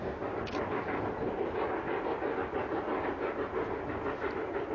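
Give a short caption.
Narrow-gauge steam locomotive working along the line.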